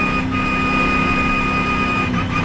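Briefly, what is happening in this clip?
Mercedes-AMG GT4's twin-turbo V8 heard from inside the race car's cockpit at speed, its note rising and falling with the revs through the corners. A high whine follows the engine pitch, and a few sharp clicks cut in.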